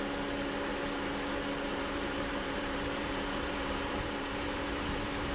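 Toyota Voxy's 2.0-litre four-cylinder engine idling steadily with the air conditioning running, heard close up in the open engine bay. A faint high hiss comes in near the end.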